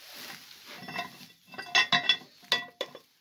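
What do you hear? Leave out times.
Steel clutch discs of a Shifeng 240 mini-tractor clinking against each other and the clutch basket as they are fitted by hand.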